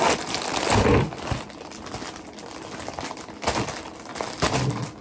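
Plastic packaging crinkling and rustling as a newly bought item is handled and unwrapped, with a louder crinkle and a thump about a second in.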